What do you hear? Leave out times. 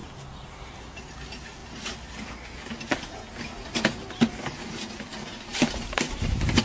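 Goats' hooves knocking and scraping on a small plastic-tub yard cart as they climb into it: scattered sharp knocks.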